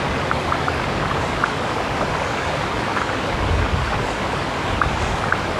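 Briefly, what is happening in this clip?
Steady outdoor background hiss with many faint, irregular short ticks scattered through it.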